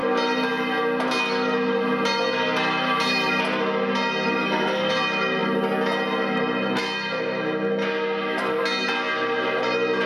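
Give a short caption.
Several church bells ringing together in a full peal, struck over and over so that their tones overlap and ring on continuously.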